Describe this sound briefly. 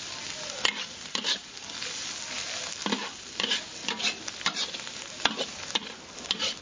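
Metal spatula stirring and tossing sauerkraut with chillies in a hot, oiled iron wok: a steady sizzle of frying broken by sharp scrapes and clicks of the spatula against the wok.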